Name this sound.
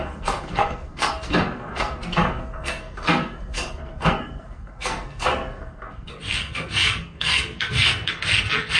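hydraulic press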